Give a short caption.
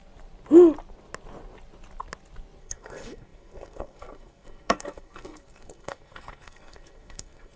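Close-miked eating sounds: chewing glass noodles and clams in rosé sauce, with many small wet mouth clicks.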